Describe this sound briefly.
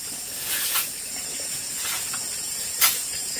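Insects calling in steady, high-pitched unbroken tones.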